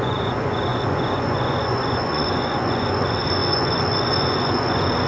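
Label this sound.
cricket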